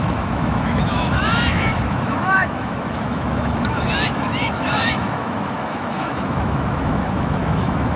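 Short, high-pitched shouts and calls from players and spectators on the field, coming at irregular moments, over a steady low rumble.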